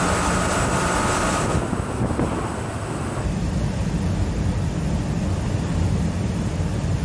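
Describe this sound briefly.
Steady engine and wind rumble at sea, changing abruptly several times between takes.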